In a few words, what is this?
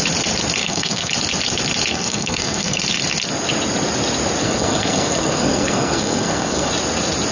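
insect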